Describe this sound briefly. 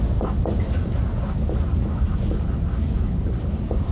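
Marker writing on a whiteboard: faint scratching strokes and small taps of the felt tip, over a steady low room hum.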